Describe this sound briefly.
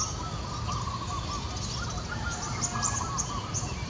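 Outdoor ambience of birds chirping and calling continuously, with quick high chirps over a low steady rumble.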